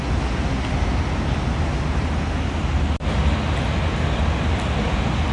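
Steady outdoor background rumble, heaviest in the low end, that drops out for an instant a little past halfway.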